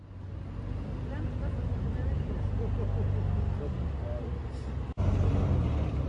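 Terminal tractor engine running with a steady low rumble under the hum of yard traffic, with faint voices in the background. The sound cuts out for an instant about five seconds in.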